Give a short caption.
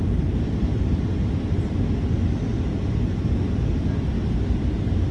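Steady low rumble of cabin noise inside a Boeing 737-800: airflow and the CFM56-7B engines, unchanging throughout.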